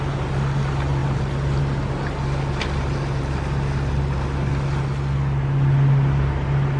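A Lagoon 42 catamaran's diesel engines running steadily under way, a continuous low hum over a wash of wind and water noise.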